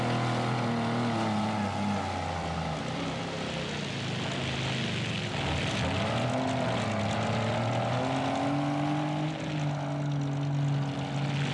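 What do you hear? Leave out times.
Lifted diesel mud truck's engine revving hard as the truck churns through a mud pit.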